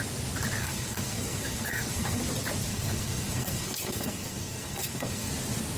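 Pliers working a wire hinge on a wooden chicken-coop door: a few sharp metallic clicks, then louder knocks of wood as the plank door swings on its wire, the loudest about three and a half seconds in.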